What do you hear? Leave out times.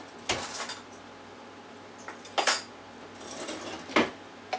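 A metal spoon clinking and clattering against stainless steel kitchenware: several separate sharp clinks at uneven intervals.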